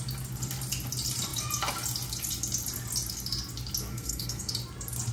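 Lumpia deep-frying in hot cooking oil: a steady sizzle with irregular small crackles, over a low steady hum.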